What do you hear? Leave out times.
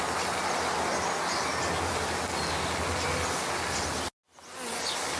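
Honey bees buzzing steadily around an open hive.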